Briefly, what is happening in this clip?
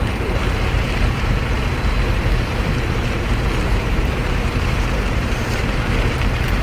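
A steady low rumble under an even hiss, unchanging throughout, with no distinct events: outdoor ambient noise in the rain.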